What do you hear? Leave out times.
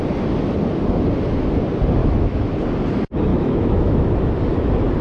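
Ocean surf breaking on a sandy beach, mixed with wind buffeting the microphone as a steady rushing noise.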